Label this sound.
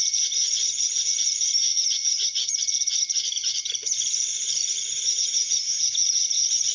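bird call recording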